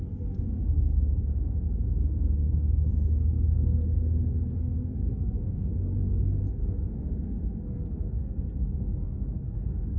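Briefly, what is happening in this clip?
A car driving on city streets, with a steady low rumble of engine and tyre noise.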